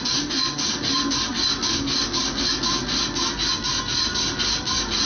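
Sandpaper held in the fingers rasping against a pool cue's ferrule and new tip as the shaft is spun back and forth, in an even rhythm of about four to five strokes a second. This is hand sanding to bring the newly glued tip flush with the ferrule.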